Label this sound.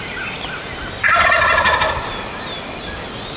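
turkey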